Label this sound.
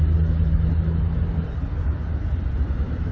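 car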